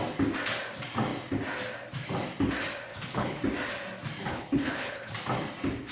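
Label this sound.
breathing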